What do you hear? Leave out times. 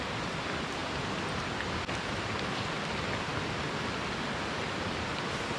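Steady rain falling, heard as a dense, even hiss that does not let up.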